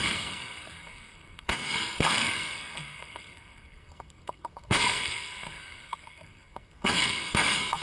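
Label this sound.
rifle shots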